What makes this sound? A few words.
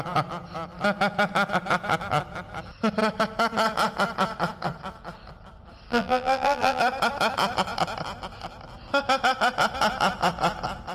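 laughter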